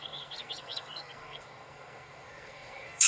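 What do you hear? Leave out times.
Small birds chirping.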